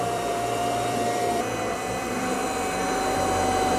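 Electric round-knife cloth cutter running with a steady high whine as its circular blade cuts through layered fabric; the pitch shifts slightly about one and a half seconds in.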